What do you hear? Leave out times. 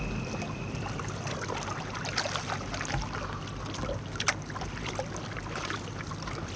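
Kayak paddle blades dipping and splashing in river water.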